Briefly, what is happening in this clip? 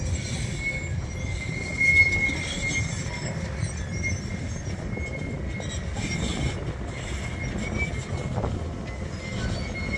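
A dense swarm of honeybees buzzing as a low, steady drone, with a thin high whine coming and going through it.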